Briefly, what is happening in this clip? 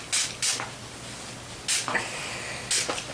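Hands running through long hair, making several short rustling swishes.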